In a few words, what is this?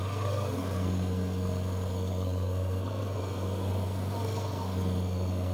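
combine harvester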